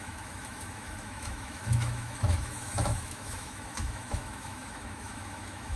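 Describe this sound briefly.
A spatula stirring spinach in a little simmering broth in a nonstick wok: a steady low bubbling hiss.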